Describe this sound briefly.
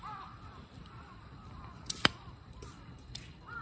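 A flock of waterfowl honking.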